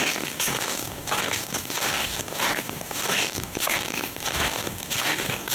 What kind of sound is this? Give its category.
Sound effects > Human sounds and actions